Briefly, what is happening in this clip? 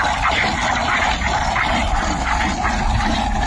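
Cow being milked.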